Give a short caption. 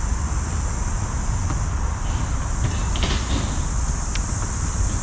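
Steady high insect chirring over a low rumble.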